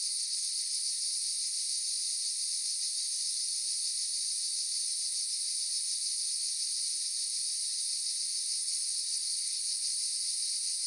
Soundscapes > Nature
Cicada - Cigales - South of France
Recorded nearby Toulon, sounth of France.